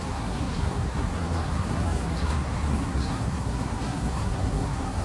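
Outdoor background: a steady low rumble with faint, short high chirps repeating about every 0.7 seconds.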